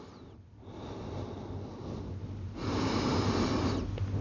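A woman breathing slowly and audibly: a soft breath about a second in, then a louder, hissing breath from about three seconds in.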